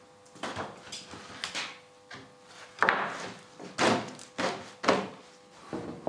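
Long pine planks knocking against each other as they are stood on end against a stack of boards: a run of separate wooden knocks, the loudest about three and four seconds in.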